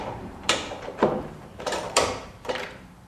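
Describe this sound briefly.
Irregular sharp clicks and knocks of a plastic tail-light housing being handled and fitted with a screwdriver onto a steel tire-carrier light mount, about a dozen in all.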